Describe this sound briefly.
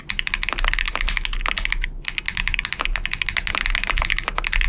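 Fast typing on a mechanical keyboard with Akko V3 Cream Yellow linear switches in an aluminium-plate AI03 Vega with GMK Cherry-profile keycaps: a dense run of keystroke clacks with a few short pauses.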